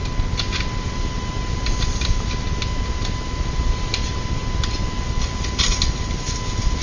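Light metal clicks and rattles of double-wall gas vent pipe sections and an adjustable flue elbow being twisted and pushed together by hand, irregular, with a sharper cluster of clicks a little past the middle. The click is the sign of a section snapping into place.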